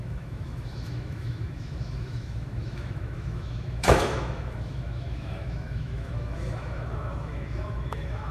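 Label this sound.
golf putter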